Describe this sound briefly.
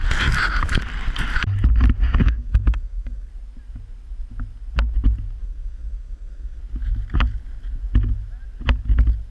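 Wind rumbling on the helmet-camera microphone as a rider slides through deep powder snow, with the hiss of snow spraying and many sharp knocks of snow hitting the camera.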